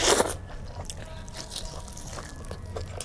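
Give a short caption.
Close-miked eating: biting and chewing chicken leg curry, fried egg and rice eaten by hand, with many small wet mouth clicks.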